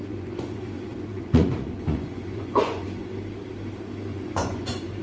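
Kitchen sounds around a lidded pot cooking on a gas stove: a steady low hum, broken by three short sharp knocks or clatters about one and a half, two and a half and four and a half seconds in.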